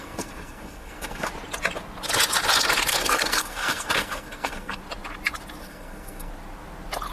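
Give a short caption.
A person chewing a mouthful of salad.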